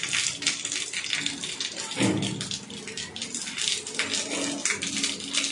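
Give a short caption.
Leafy vine stems and leaves rustling, crackling and snapping as they are pulled and picked by hand, a dense run of small crackles over a faint steady hum.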